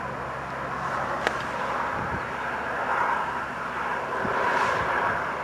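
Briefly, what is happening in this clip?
Distant HST power car with Paxman Valenta engines approaching: a steady engine drone that swells slightly.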